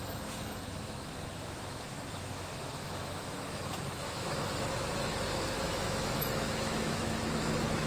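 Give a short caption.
Jeep Wrangler TJ's 4.0-litre straight-six engine running as the Jeep drives at low speed.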